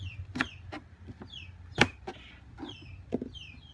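A kitchen knife cutting through an eggplant onto a plastic cutting board: several sharp knocks, the loudest about halfway. Behind them, birds peep with short, high, falling chirps that keep repeating.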